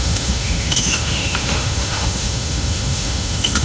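Bottle-gourd batter fritters deep-frying in a karahi of hot oil, sizzling steadily. A few short sharp clicks come about a second in and again near the end.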